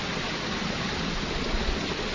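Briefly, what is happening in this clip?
Steady rushing of flowing river water, an even hiss with no distinct events.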